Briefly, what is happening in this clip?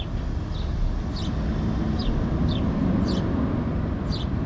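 Diesel semi truck hauling a B-train of pneumatic bulk tanker trailers.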